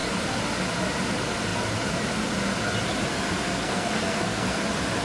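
Steady, even rushing noise with a faint low hum underneath.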